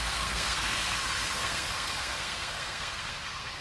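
A wash of white-noise hiss in a drum and bass mix, with no beat, fading steadily. A low bass tone under it dies away in the first second or so.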